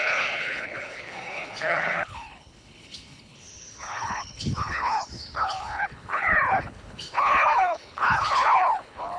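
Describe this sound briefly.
Flock of sheep bleating over one another, many calls at once without a break.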